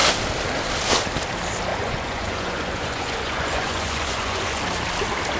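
A river flowing with a steady, even rush of water. Near the start there are a couple of footsteps in dry fallen leaves, about a second apart.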